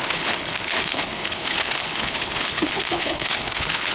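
Handheld sparkler fireworks burning, spitting sparks with a steady, dense crackle.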